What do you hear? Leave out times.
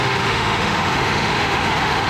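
Zubr 15 hp mini tractor's engine running steadily at constant speed while it pulls a rear-mounted rotary tiller through garden soil.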